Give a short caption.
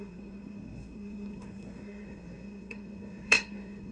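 A few sharp clicks as a plane blade is handled and set in its honing guide.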